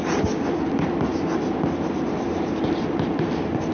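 Chalk writing on a chalkboard: a string of short, irregular taps and strokes as letters are written.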